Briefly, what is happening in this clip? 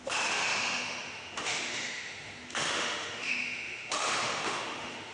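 Badminton rally.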